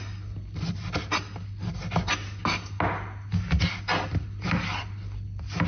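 Kitchen knife cutting the peel off a lemon on a wooden cutting board: a string of irregular knocks and scrapes as the blade cuts through and strikes the board, the loudest about three seconds in.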